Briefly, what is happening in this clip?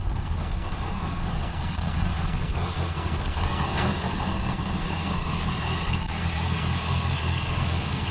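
The twin-turbocharged 9-litre V10 of a Dodge Viper idling steadily.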